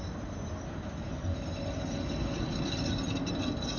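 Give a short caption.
An electric tram rolls past close by with a loud rumble of wheels on rail.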